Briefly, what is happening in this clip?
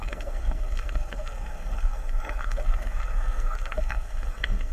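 Underwater surge churning against a reef, heard from inside a GoPro's waterproof housing: a steady low rumble under constant clicking and crackling of bubbles.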